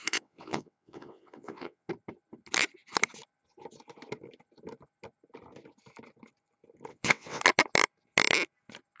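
Handling noise from a camera being picked up and set back on its tripod: irregular knocks, scrapes and rubbing close to the microphone, with a louder cluster of bumps about seven to eight seconds in.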